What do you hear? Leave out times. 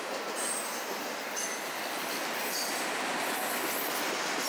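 Autorack freight cars rolling past: a steady rumble and clatter of steel wheels on rail, with brief high wheel squeals now and then.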